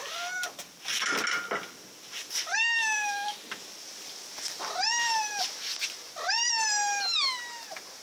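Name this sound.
cat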